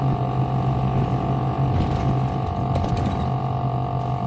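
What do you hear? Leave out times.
Interior sound of a 2007 MCI D4500CL coach on the move, heard from inside the cabin: the Caterpillar C13 ACERT diesel engine running with a steady low hum and a higher whine.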